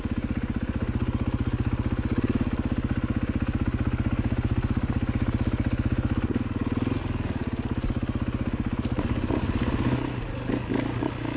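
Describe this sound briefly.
Off-road motorcycle engine running under the rider on a rough trail.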